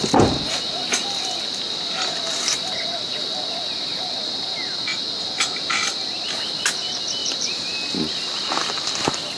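Insects droning steadily at one high pitch, with scattered small clicks and knocks and one sharp click about half a second in.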